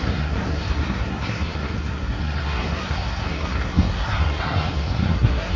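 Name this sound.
jet engine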